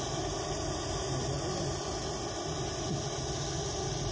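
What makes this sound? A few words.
snake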